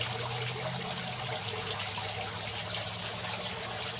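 Thin streams of water draining from an IBC tote aquaponic grow bed and splashing into the fish tank below, a steady trickling.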